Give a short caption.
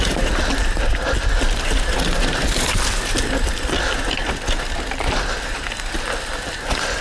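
Mountain bike riding fast down a dry dirt trail: tyres crunching over loose earth and stones, with the bike rattling and clicking over bumps.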